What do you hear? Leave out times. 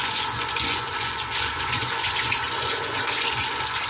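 Tap water running into a sink while vacuum cleaner filter parts are rinsed by hand.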